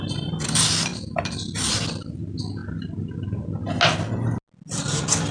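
Hand peeler shaving strips off a white radish: separate faint scraping strokes about a second apart, with one sharp click about three and a half seconds in.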